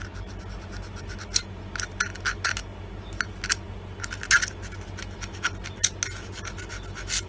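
A small steel pick scraping crud from the teeth of a Stihl MS170 chainsaw's clutch drum sprocket, in short irregular scratches.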